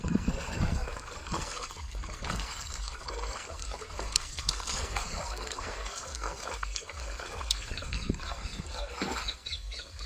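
River water trickling over a steady low rumble, with a few short high chirps near the end.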